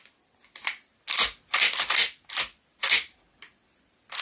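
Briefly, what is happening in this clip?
Sharp metal and plastic clicks and clacks of a Hi-Capa 5.1 airsoft pistol's slide being worked by hand.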